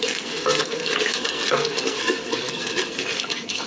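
Wooden spoon stirring chicken broth thickened with flour in a stainless steel cooker pot, the liquid sloshing, with a few sharp taps of the spoon against the pot.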